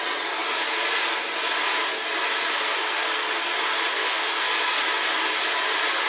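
Hand-held gas torch burning with a steady hiss while its flame heats a copper pipe joint for soldering.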